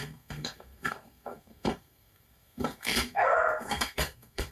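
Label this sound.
dog bark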